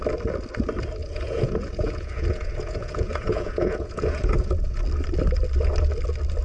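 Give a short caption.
Muffled underwater water noise picked up by a submerged camera: gurgling and sloshing with a low rumble, broken by scattered small clicks and knocks.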